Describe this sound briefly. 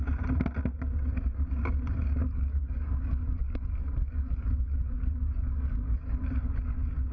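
Mountain bike rolling over a sandy, gravelly dirt track: a steady low rumble of the knobby tyre and frame vibration picked up right at the rear wheel, with small scattered clicks of grit and stones.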